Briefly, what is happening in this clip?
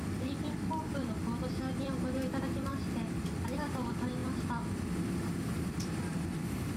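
A cabin attendant's announcement over the aircraft PA, heard over the steady low rumble inside the cabin of a Boeing 787-8 as it taxis after landing.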